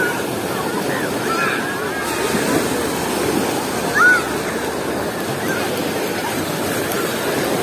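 Small Sea of Azov waves washing steadily on the beach, with faint distant voices of people on the shore. A brief high call stands out about four seconds in.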